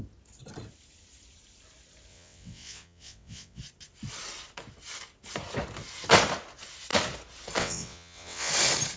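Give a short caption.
A stiff brush scrubbing loosened black rust sludge off an old iron hammer head after electrolysis, in fast, even strokes.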